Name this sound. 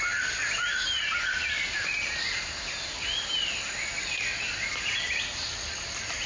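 birds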